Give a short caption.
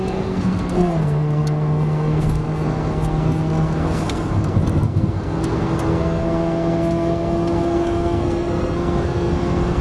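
Inside a Suzuki Forenza under way.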